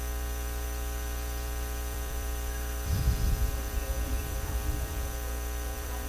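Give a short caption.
Steady electrical mains hum from the sound system.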